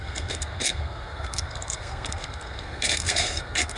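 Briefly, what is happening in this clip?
Knife cutting through a grilled ham steak on aluminum foil: scattered short scrapes and crinkles of the blade on the foil.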